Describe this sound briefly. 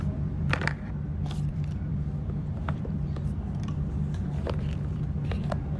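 Scattered light clicks and taps of hands handling a plastic power adapter, charging cable and phone box, over a steady low hum.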